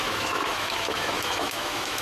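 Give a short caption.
Tofu pieces deep-frying in hot oil in a wire mesh strainer: a steady sizzle with many small crackles and pops.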